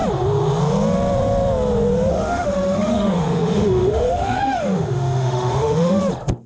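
FPV freestyle quadcopter's brushless motors whining, the pitch rising and falling with the throttle as it flies. Near the end the motor sound cuts off suddenly and a few sharp knocks follow as the quad crashes and comes to rest upside down.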